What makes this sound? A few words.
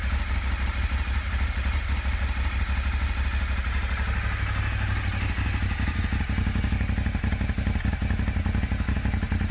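motorcycle engine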